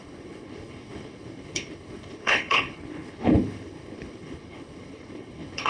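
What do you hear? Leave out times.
A few short, sharp clicks and taps as a small plastic bottle of purple glue and its cap are handled over a glass baking dish.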